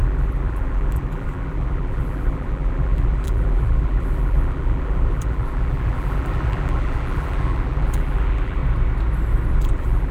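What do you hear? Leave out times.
Steady road and engine noise heard inside a moving car's cabin: an even, deep rumble of tyres and engine with a broad hiss above it and a few faint scattered clicks.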